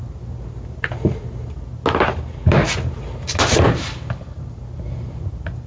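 Handling noise from a hard plastic air/oil separator housing being turned over and set down on a workbench: a handful of short knocks and clunks, the loudest about two and a half seconds in, over a low steady hum.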